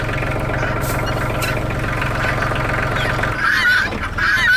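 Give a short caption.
A compact farm tractor runs steadily.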